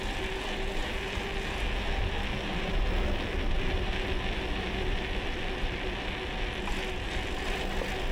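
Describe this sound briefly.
Wind and road noise from riding a bicycle, picked up by an action camera's built-in microphone: a steady low rumble of wind with a hiss above it, rising and falling slightly in strength.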